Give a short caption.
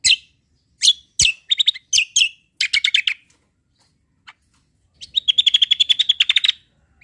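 Caged kecial kombo songbird singing in full voice: a long run of short, fast, high trilled phrases with brief pauses between them.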